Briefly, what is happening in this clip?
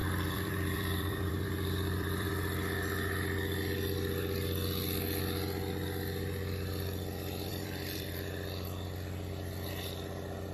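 Fishing boat's Cummins diesel engine, with a freshly replaced turbocharger, running steadily at speed under way on its test run.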